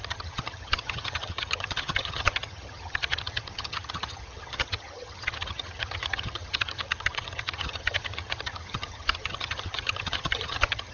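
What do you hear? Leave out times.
Computer keyboard typing: a fast, continuous stream of key clicks with a few brief pauses.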